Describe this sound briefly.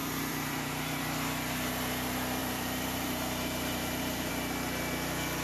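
Caterpillar RP12000E gasoline generator's engine running steadily now that its fuel-starvation fault, traced to the fuel shutoff solenoid, is cured.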